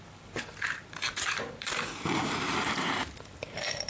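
A wooden match scraped against a matchbox a couple of times, then a short hiss of about a second as it catches and flares, followed by a couple of light clicks.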